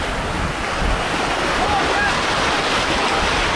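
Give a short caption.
Surf breaking and washing up the beach, with wind buffeting the microphone: a steady rushing noise, with a few faint short chirps over it.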